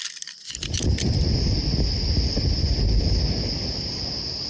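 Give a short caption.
Crickets trilling steadily in a high, even band.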